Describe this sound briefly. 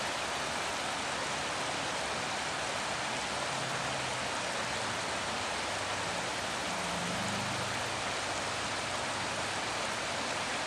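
Shallow river water rushing steadily over rocks: an even, unbroken flowing noise.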